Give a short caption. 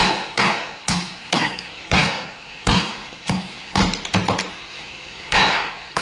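Large kitchen knife chopping crispy deep-fried pork leg on a wooden cutting board.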